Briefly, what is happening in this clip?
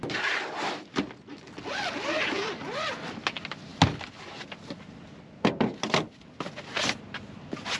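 Knocks, clunks and scraping of gear being handled inside a pickup truck's camper shell: a board panel pushed into place and cushions shifted. Irregular sharp knocks, with two longer stretches of rustling and sliding.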